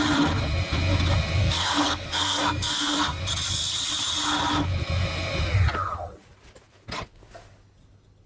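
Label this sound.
wood lathe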